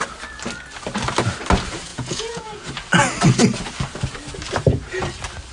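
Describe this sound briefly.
Scrambling on rock in a narrow stone passage: irregular knocks and scuffs of feet and hands on stone.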